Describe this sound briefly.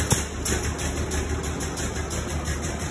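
John Deere Model D's two-cylinder engine running unevenly with a few sharp pops as it catches.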